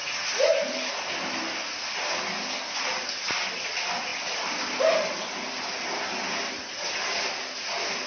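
Water pouring steadily from a wall tap spout and splashing onto a stone bath floor and hands held in the stream. Two brief pitched sounds stand out over the water, about half a second in and about four and a half seconds in.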